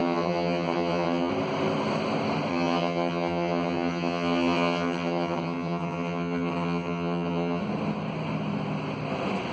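Interior of a Scania K230UB city bus under way: its Scania DC9 five-cylinder diesel and radiator fan give a steady howling hum of several tones over road and cabin noise. The hum drops in pitch about halfway through.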